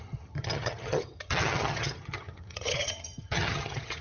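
Ice cubes clattering and clinking against a stemmed cocktail glass and metal shaker tins, in a few short rattling bursts.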